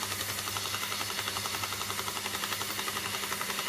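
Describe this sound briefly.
Home-made belt grinder, driven by an old Soviet bench-grinder motor, running while a wooden stick is sanded on its fine-grit belt. A steady motor hum sits under a continuous rasping of wood on sandpaper, with a fast, even rattle.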